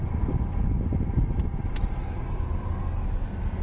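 Inside a moving car: a steady low rumble of engine and road noise, with a couple of faint ticks.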